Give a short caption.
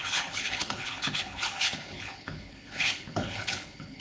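A utensil stirring and scraping around a stainless steel saucepan of melting chocolate and butter, in quick, uneven strokes with brief pauses.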